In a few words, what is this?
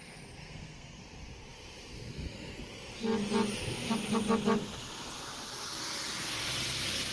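truck horn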